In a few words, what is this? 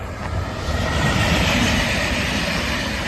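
train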